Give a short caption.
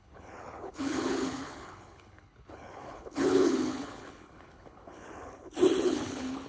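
A man inflating a Klymit Insulated Static V sleeping pad by mouth.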